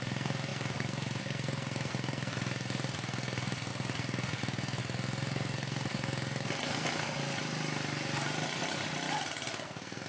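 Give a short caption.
1980 Honda Chaly CF50's 49 cc four-stroke single-cylinder engine running at a steady idle.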